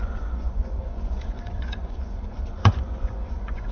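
Plastic clips of an HP EliteBook 2530p's hinge cover strip clicking as it is pried loose and lifted off by hand: a few faint ticks, then one sharp snap about two and a half seconds in.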